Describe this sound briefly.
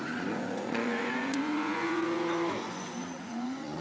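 Several drift cars' engines revving up and down at different pitches together, over the screech and hiss of tyres sliding and spinning.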